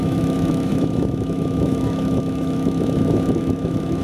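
An engine running steadily at one constant pitch, a continuous hum.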